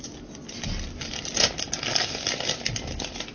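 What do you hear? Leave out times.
Plastic bag of shredded sharp cheddar crinkling and crackling as it is torn open and handled.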